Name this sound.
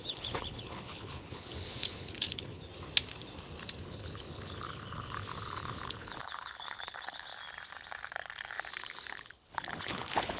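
gas stove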